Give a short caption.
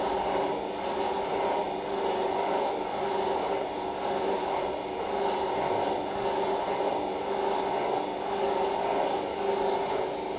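Steady mechanical hum of operating-room equipment, with a constant low tone and no change in level.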